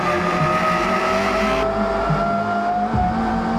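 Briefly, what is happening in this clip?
Chevrolet Cruze TC1 touring car's turbocharged 1.6-litre four-cylinder engine heard from inside the cockpit, its note rising slowly and steadily.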